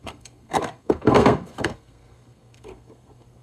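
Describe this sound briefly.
Wire strippers taking insulation off electrical cable wires: scattered small clicks and snips as the tool bites and the wires are handled, with a few louder clattering bursts.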